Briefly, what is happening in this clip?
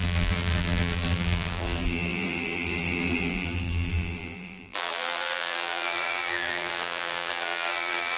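Corded hammer drill boring a spade bit down through nail-studded lumber. The motor's pitch dips and recovers again and again as the bit bites and frees.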